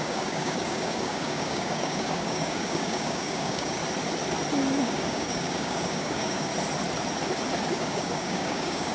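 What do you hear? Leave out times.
Steady rushing of a shallow rocky creek flowing over stones.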